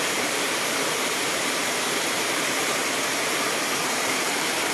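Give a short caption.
Water rushing over boulders in shallow rocky river rapids: a steady, unbroken rush.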